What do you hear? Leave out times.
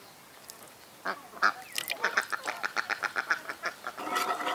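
Farm poultry calling in runs of rapid, harsh repeated calls.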